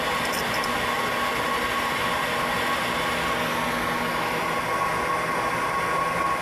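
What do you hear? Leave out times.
BendPak brake lathe turning a clutch flywheel while its carbide bit cuts a facing pass across the surface: a steady machining whirr from the running lathe and the cut.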